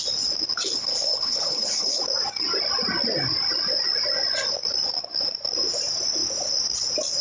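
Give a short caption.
Insects chirring in a single steady, high-pitched tone, with brief rustles and knocks from movement through the undergrowth.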